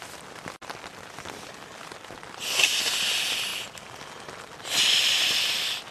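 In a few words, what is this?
sleeping pad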